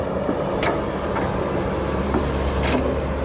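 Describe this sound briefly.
Cat 312B excavator's diesel engine running steadily under working load as the machine swings and digs, with a few brief sharp knocks.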